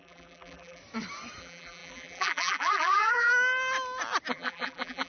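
A person lets out a loud, high-pitched shriek about two and a half seconds in that rises and holds for under two seconds, then breaks into quick laughter.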